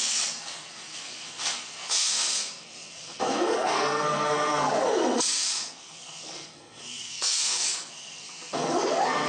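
Stepper-motor film feed of a pneumatic bubble-film pouch making machine running in cycles: a whine that rises, holds and falls over about two seconds, heard once in full and starting again near the end. Between feeds there are short hisses of compressed air from the pneumatic cylinders that work the sealing bar.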